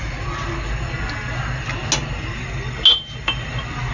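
Metal ladle clinking against a stainless steel pot while stirring coconut-milk fish gravy: a few sharp clinks, the loudest about three seconds in with a short metallic ring, over a steady low hum.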